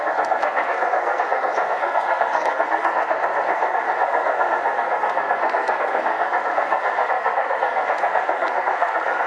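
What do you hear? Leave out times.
LGB garden-scale model train running along its track, heard from on board: a steady whir of its small electric motor and gears with the wheels rolling on the rails. Crowd chatter runs under it.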